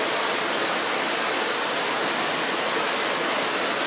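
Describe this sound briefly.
Shallow mountain stream rushing steadily over a stony bed.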